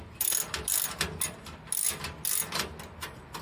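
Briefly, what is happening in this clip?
Socket ratchet wrench clicking in quick runs as a nut is worked on a steel stove-door fitting.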